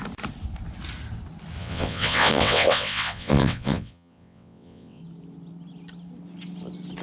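Water sloshing and splashing beside a kayak while a small smallmouth bass is handled over the side, with a few sharper splashes near the middle. After about four seconds it drops to a quieter low steady hum.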